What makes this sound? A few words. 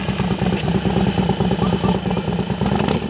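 motorcycle engine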